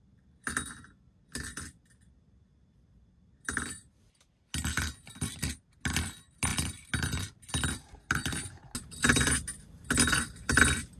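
An ice-fishing rattle reel clattering in short bursts as a fish takes line off the spool: a bite. Two bursts come about half a second in, then after a pause a quick run of about a dozen, roughly two a second, that stops near the end.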